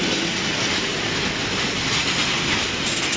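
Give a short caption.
Long passenger train of coaches passing close by at a steady speed: a continuous rumble with the clatter of wheels running over the rails.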